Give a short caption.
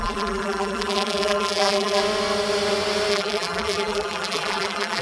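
Quadcopter drone hovering, its propellers giving a steady, even buzz.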